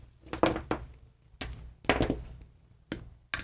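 Quarter-inch instrument cable being handled and its jack plug pushed into a guitar pedal's input: a series of about seven light knocks and clicks as plug and cable strike the desk and the pedal's metal case.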